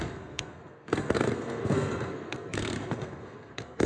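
Fireworks going off overhead: several sharp bangs of aerial shells bursting, the loudest near the end, over a steady din of more fireworks.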